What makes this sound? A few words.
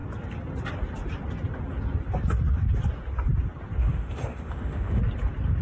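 wind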